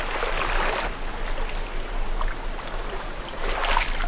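Someone wading across a river: water splashing and sloshing around the legs in surges, over the flow of the river, with the sound cutting off suddenly at the end.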